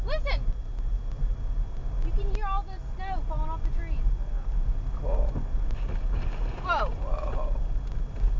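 Steady low rumble of a car being driven, heard from inside the cabin. A few short voice sounds come over it.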